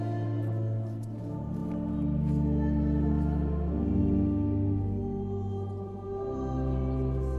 Tours, France - Mass in the cathedral
The afternoon mass in the Saint-Gatien cathedral. It's only the beginning of the mass as it's quite soporific.